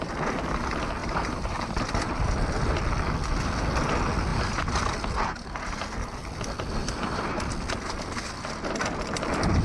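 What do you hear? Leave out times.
Mountain bike descending a dirt trail.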